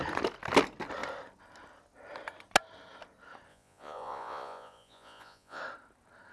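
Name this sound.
bicycle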